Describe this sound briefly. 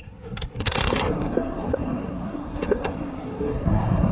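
Sharp metallic clinks and handling noises as bolts are fitted by hand into an engine's oil pump.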